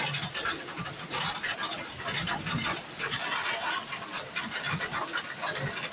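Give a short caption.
Heavy summer rain falling steadily, with many irregular close taps of drops striking the window and the plastic film on it.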